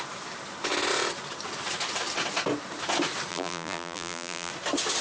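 Paper scraps rustling and shuffling in a wooden tray, with scattered light clicks and taps as a hand sorts through them; a short scraping rustle about a second in.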